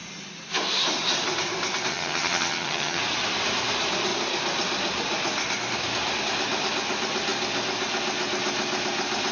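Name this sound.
tractor engine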